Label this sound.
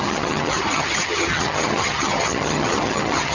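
wood rasping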